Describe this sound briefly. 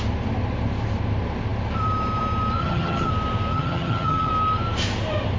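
A 2011 NABI 416.15 transit bus with a Cummins ISL9 diesel, running with a steady low drone.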